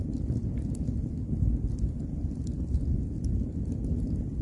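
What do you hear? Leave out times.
Wood campfire burning, heard faintly.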